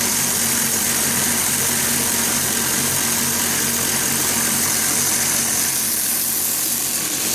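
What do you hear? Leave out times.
3D-printed plastic 1:19 cycloidal reducer driven by a DC motor through a metal bellows coupling, running at high speed with a steady mechanical whir.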